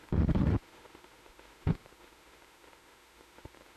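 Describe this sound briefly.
Crackle and hiss of an old film's optical soundtrack running under a countdown leader.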